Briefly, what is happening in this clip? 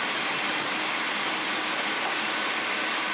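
Diesel engine of a converted KiHa 47 diesel railcar pulling away under power.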